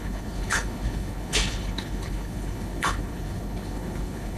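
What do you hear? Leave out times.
A person chewing a mouthful of thick cream-filled donut with the mouth closed, faint, with three sharp, sticky mouth clicks at uneven intervals.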